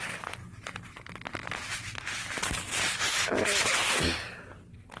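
Rustling and knocking handling noise close to the phone's microphone, with a short voice-like sound about three and a half seconds in.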